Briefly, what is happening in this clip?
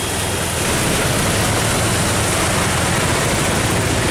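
Traffic on a flooded road: motorcycles and a van running through standing rainwater, a steady wash of engine and water noise.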